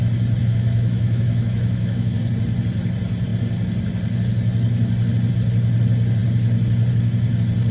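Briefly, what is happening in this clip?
An electrical appliance running with a loud, steady, low motor hum that keeps the same pitch, with no breaks or changes.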